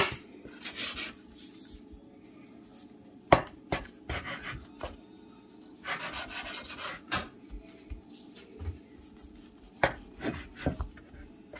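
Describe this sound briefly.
Chef's knife slicing a soft slab of vegan fatty beef into strips on a wooden cutting board: scattered knocks of the blade meeting the board, with a few longer scraping strokes as it draws through.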